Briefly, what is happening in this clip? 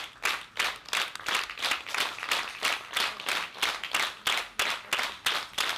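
Theatre audience applauding: a few scattered claps.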